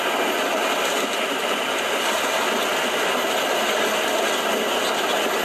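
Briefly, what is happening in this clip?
Cat D11T bulldozer's diesel engine and steel tracks running steadily as it crawls over and crushes a pickup truck. The sound is thin, with no bass, as if played through a small speaker and re-recorded.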